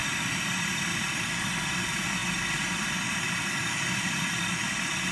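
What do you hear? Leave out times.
Gas brazing torch flame burning steadily, with no change in level, as it heats a copper tube joint to red heat while brazing rod is fed in.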